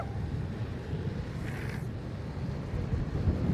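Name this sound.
wind noise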